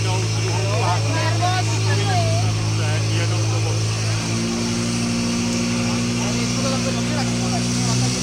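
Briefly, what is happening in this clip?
Portable fire pump engine running hard and steady.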